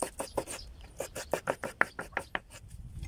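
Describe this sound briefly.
Chef's knife chopping green onions on a wooden cutting board.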